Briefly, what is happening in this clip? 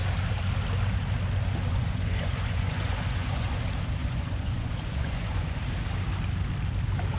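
Small waves lapping gently on a shallow sandy shore.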